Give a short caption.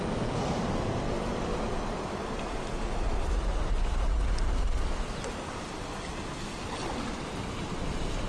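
River water rushing through a wooden bucket water wheel, with water splashing and pouring from the turning wheel's buckets. A steady rush with deep low rumbles that come and go.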